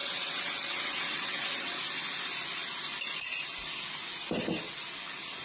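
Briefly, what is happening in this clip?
A mix of tomato sauce, beef bouillon and water is poured into a hot pan of sautéed onion and bell pepper.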